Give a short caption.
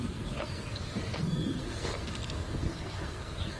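Lionesses feeding on a buffalo carcass.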